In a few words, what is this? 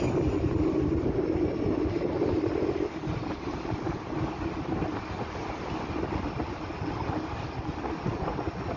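street traffic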